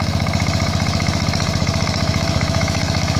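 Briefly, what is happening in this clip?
Single-cylinder diesel engine of a công nông farm tractor running hard with a rapid, steady knocking beat as it hauls a trailer heaped with rubber-tree stumps up a muddy track.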